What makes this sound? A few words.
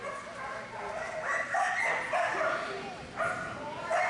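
dog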